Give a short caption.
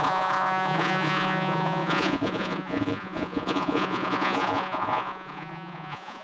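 Rally cars passing one after another on a gravel forest stage, four passes in all. Each engine revs hard with gear changes, swells to a peak and fades, with loose gravel spraying from the tyres. The last car is a Fiat 131.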